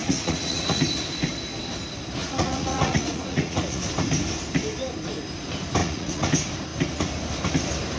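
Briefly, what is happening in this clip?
Passenger train coaches rolling past at close range, their wheels clattering over the rail joints in a run of sharp clicks.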